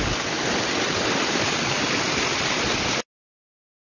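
A loud, steady hiss of even noise, like heavy rushing water or static, that cuts off abruptly a little over three seconds in, leaving dead silence.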